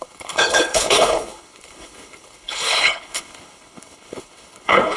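A ceramic bowl and plate clinking and scraping against each other and the counter as they are handled, in three short bursts of clatter about a second in, about three seconds in and near the end.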